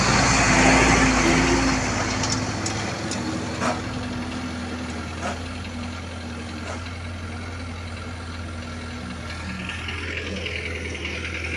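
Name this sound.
dump truck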